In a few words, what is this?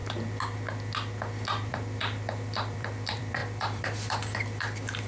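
heat-shrink tubing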